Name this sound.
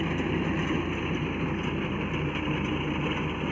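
tractor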